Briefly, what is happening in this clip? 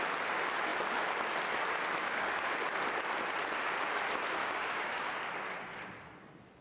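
Concert-hall audience applauding steadily for the orchestra and conductor.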